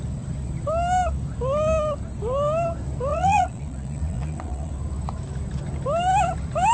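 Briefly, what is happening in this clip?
Baby monkey crying again and again: short, high calls that rise and fall in pitch.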